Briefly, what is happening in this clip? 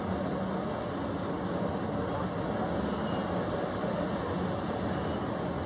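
ATR twin-turboprop airliner passing low overhead on approach.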